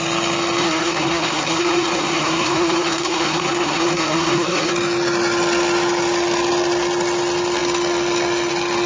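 Electric blade spice grinder running steadily, grinding roasted almonds, dried red chillies and poppy seeds into powder. The motor spins up at the start and its hum drops as it is switched off near the end.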